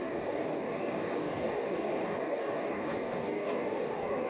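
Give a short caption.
Gas torch burning steadily into a small firebrick forge, an even rushing hiss that heats steel for the quench in heat treating.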